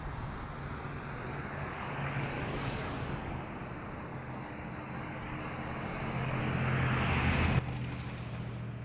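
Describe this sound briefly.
Vehicle engine running steadily on the road, heard from the moving vehicle.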